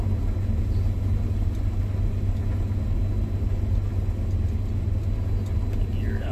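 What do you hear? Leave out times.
A combine harvester running while harvesting, heard from inside its cab: a steady, loud, low drone of engine and machinery that holds constant throughout.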